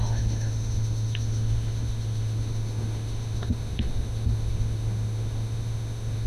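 Insects chirping: a high-pitched chirp repeating about five times a second, fading out about halfway and coming back near the end, over a steady high-pitched insect whine and a few faint clicks.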